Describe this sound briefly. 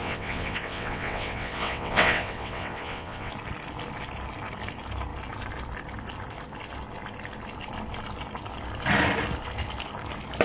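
Wooden spatula stirring chicken, gizzards and liver through a thick garlic sauce in a pan, with a steady sizzle of the food cooking and scattered scrapes and knocks of the spatula against the pan.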